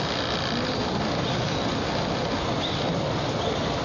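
Steady outdoor background noise with a few faint, short high chirps spaced about a second and a half apart.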